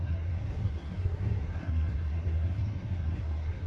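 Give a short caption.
CSX coal train's cars rolling past close by: a steady, heavy rumble of steel wheels on rail with a faint steady high whine over it.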